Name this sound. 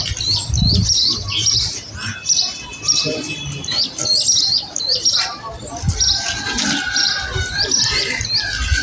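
bird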